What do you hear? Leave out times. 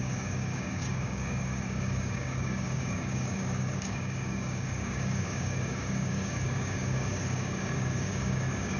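Tractor engine running under load while driving an OMARV TER 190 Extra flail mower-collector cutting and gathering verge grass: a steady engine drone with a constant high whine above it.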